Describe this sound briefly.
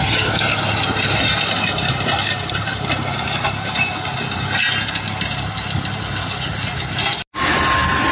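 John Deere tractor's diesel engine running steadily under load as it pulls a disc plough through dry field soil, with scattered knocks.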